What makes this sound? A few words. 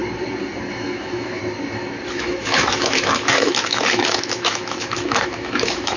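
plastic bag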